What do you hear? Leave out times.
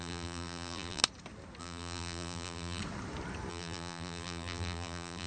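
Hot oil sizzling steadily in a mess tin as kushikatsu skewers deep-fry.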